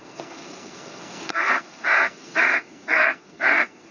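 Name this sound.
duck call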